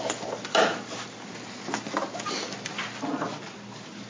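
A single sharp click about three-quarters of a second in, then faint rustling, handling noises and low murmuring in a small room.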